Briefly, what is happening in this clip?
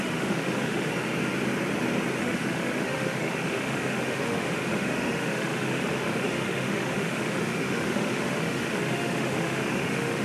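Steady drone of a small propeller plane's engine and propeller in cruise, heard inside the cabin, with no change in pitch or level.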